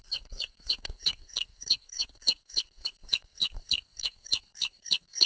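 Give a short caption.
Booted eagle chicks' begging calls.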